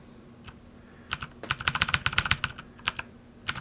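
Computer keyboard being typed on: a single keystroke, then a quick run of clicking keys from about a second in. A faint steady hum sits underneath.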